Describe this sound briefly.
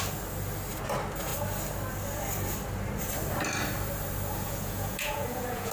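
Scattered clicks and knocks, about five, as hands handle the metal back of a refrigerator, its condenser and compressor wiring, over a low steady hum.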